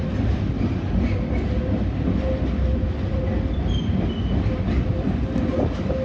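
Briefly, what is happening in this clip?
Freight train of container wagons rolling past: a steady rumble of wheels on rail with a wavering mid-pitched hum.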